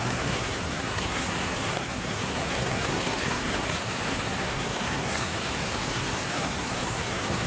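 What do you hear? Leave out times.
Steady rain ambience, an even hiss, with a few brief high chirps scattered through it.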